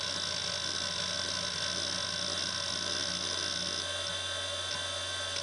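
Fujitsu MPB3021AT hard drive running a seek test: a steady spindle whine under the rapid chatter of the head actuator seeking back and forth. Past the middle the seek noise thins out for about a second and a half, with a couple of single clicks. Near the end a fast, even run of seeks starts.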